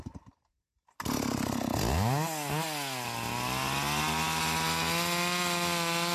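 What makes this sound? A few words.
chainsaw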